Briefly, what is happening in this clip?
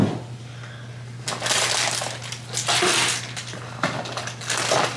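Plastic packaging and an insulated bag rustling and crinkling in several irregular bursts as food is handled and unpacked.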